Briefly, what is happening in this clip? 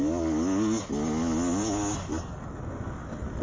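Dirt bike engine under a rider, the revs climbing and dropping again several times as the throttle is worked, over a steady rushing noise.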